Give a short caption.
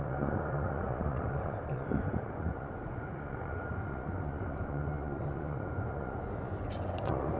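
E-2D Advanced Hawkeye's turboprop engines running on the ground with the propellers turning: a steady drone with a low hum and a thin, high whine.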